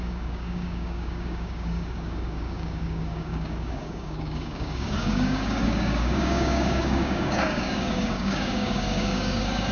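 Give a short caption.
Forklift's Nissan K25 four-cylinder engine idling.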